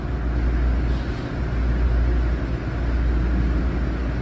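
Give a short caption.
Long Island Rail Road M9 electric train running along the line, heard on board: a steady rumble of wheels on rail with a low, pulsing drone and a couple of faint clicks.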